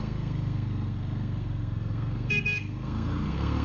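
Bajaj Avenger 180 motorcycle's single-cylinder engine running steadily, with two short horn beeps close together about two and a half seconds in.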